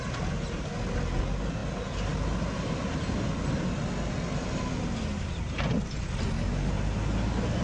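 JCB backhoe loader's diesel engine running, its pitch rising and falling as the machine works the loader bucket and moves. A brief sharp sound with a swooping pitch cuts in about six seconds in.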